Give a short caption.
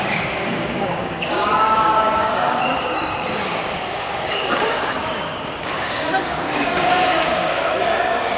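Badminton rackets striking shuttlecocks again and again on the surrounding courts, with a few short shoe squeaks on the court floor and players' voices, all echoing in a large hall.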